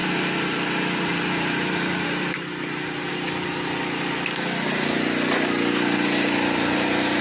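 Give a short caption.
An engine running steadily.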